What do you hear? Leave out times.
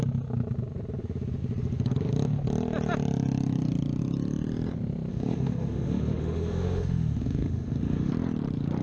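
Kawasaki Z125's small single-cylinder four-stroke engine running under way at a steady cruise.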